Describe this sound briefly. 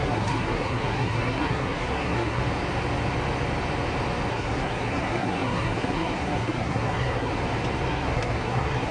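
John Deere 8260R's 9.0-litre six-cylinder PowerTech diesel idling steadily, heard from inside the cab.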